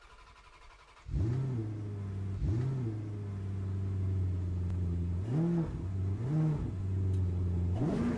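Car engine idling, with five short throttle blips that rise and fall in pitch; it comes in suddenly about a second in.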